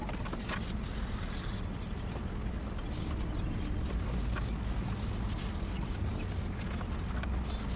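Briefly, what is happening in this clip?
Hand wet-sanding of a Modenas Kriss 110's plastic body panels with fine 320–600 grit sandpaper and soapy water: a steady rough scrubbing of paper over plastic.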